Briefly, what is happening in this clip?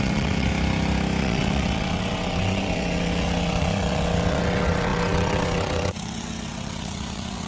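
A pressure washer's small engine running steadily, with the hiss of a foam cannon spraying. The engine note and the loudness change abruptly a few times.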